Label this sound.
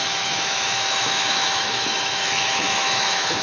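hair clipper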